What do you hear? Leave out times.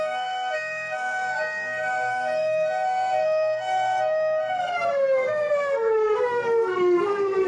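3D-printed miniature Thunderbolt 1003 siren sounding. Its wail falls to a low growl.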